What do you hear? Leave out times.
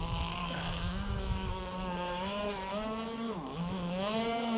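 Gas-powered RC boat's two-stroke engine running out on the water, its pitch rising and falling as the throttle is worked.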